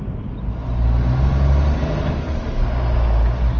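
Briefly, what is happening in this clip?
Kenworth T800 semi tractor's diesel engine running at low speed as the rig pulls a 53-foot trailer past, with a steady deep drone.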